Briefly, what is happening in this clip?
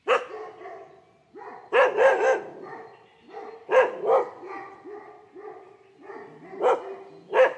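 An animal calling.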